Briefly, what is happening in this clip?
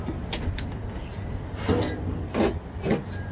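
Scattered light clicks and knocks of a cordless drill and a steel tube frame being handled and positioned, over a low steady rumble; the drill motor is not running.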